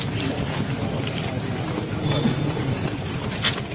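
Outdoor street ambience: a steady noisy hubbub with faint voices of people nearby and a few light clicks.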